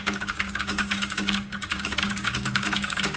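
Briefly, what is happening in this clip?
Fast, continuous typing on an Ajazz K680T mechanical keyboard with clicky blue switches.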